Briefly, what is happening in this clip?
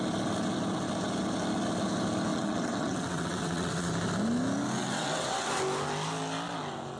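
Two drag cars' engines running on the starting line, held at a steady pitch with a couple of brief dips and recoveries in revs.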